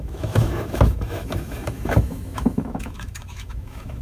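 A few faint clicks and taps from a Star SP700 printer's ribbon carriage mechanism being worked by hand: the small actuator arm moving the carriage up and down and its spring snapping it back, the sharpest click about a second in.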